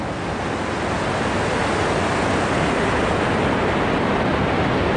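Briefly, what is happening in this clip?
Ocean surf washing steadily onto a sand beach.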